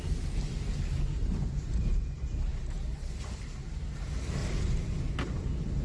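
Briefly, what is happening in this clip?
Car driving slowly on a city street, heard from inside the cabin: steady low engine and road rumble with tyre noise. A brief click comes late on.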